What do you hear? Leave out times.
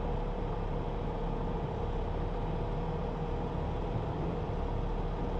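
Track skid steer running and driving, heard from inside its cab: a steady engine rumble with a constant whine over it.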